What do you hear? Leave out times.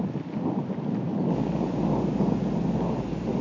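Wind buffeting the microphone on an outdoor course.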